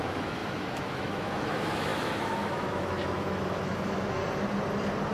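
Steady road traffic noise, with an engine's low hum running under it.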